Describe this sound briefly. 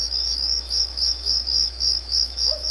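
Crickets chirping in a steady, rapidly pulsing trill, with a few faint short chirps underneath.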